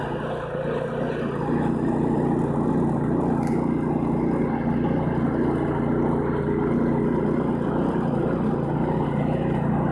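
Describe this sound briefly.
Engine of a riding garden tractor running steadily under way.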